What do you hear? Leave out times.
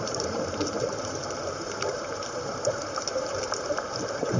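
Scuba regulator underwater.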